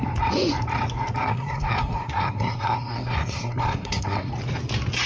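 A small dog licking whipped cream out of a paper cup: a steady run of quick, wet licks and little clicks against the cup.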